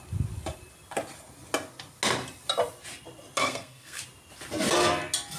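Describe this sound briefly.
Kitchen utensils clattering against a nonstick kadhai: about ten separate knocks and clinks, some ringing briefly.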